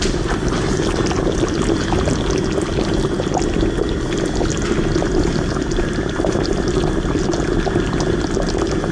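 Thick bean curry (mochai kottai kara kulambu) simmering in an aluminium pan on a gas stove: a faint, steady bubbling with many small pops.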